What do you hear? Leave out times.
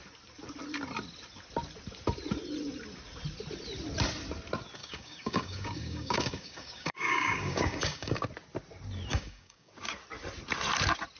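A small hand axe chopping and splitting short lengths of firewood.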